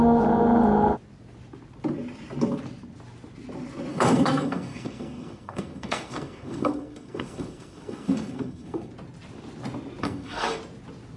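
A steady droning tone cuts off suddenly about half a second in. After it comes low room sound with scattered short knocks and rustles of students handling papers and furniture at a classroom table, the loudest about three and a half seconds in.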